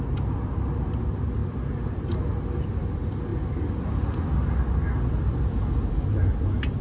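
Several small sharp clicks as metal multimeter test probes are placed on the terminals of an air conditioner's outdoor circuit board, over a steady low rumble.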